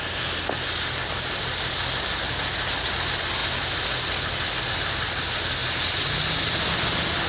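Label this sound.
car tyres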